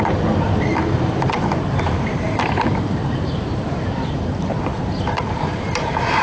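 Pedal car rolling over asphalt: a steady low rumble from the wheels, broken by sharp clicks and knocks from the car's frame and drive every second or so.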